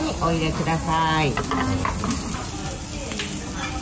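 Lamb and vegetables sizzling on a dome-shaped Genghis Khan (jingisukan) grill, a steady frying hiss, with a sharp clink about two seconds in as a condiment shaker is set on the table.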